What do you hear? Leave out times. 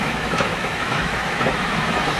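Steam locomotive, NER-liveried J27 0-6-0 No. 2392, approaching and passing at speed with a train of coaches.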